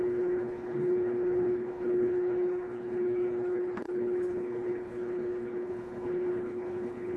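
Top/bottom split-belt wipe-on labeling machine running, its conveyor motors giving a steady, loud electric hum, with a short click about three and a half seconds in.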